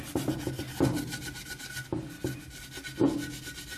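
Scotch-Brite pad scrubbing the aluminium gasket face of a Lambretta engine case: uneven rubbing strokes with several sharp knocks.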